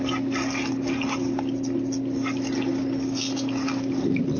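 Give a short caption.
A cat licking and eating a lickable paste treat squeezed from a tube, with many small, irregular wet smacks and licking clicks. A steady low hum runs underneath.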